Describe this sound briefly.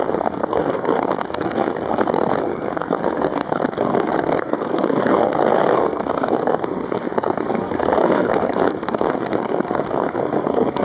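Wind rushing and buffeting over the microphone of a vehicle moving at highway speed, mixed with road noise: a steady rush full of small crackles that swells and eases in gusts.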